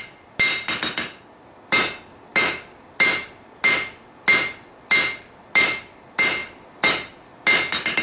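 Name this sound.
hammer on anvil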